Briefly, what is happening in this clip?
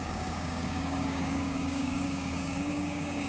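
Diesel engine of a JCB tracked excavator running steadily while the machine swings its upper body and boom around.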